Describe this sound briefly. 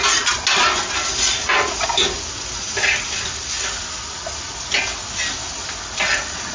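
Shrimp and ribeye steak sizzling on a Blackstone flat-top griddle, with frequent irregular clicks and scrapes from a metal spatula and fork working the shrimp on the steel surface.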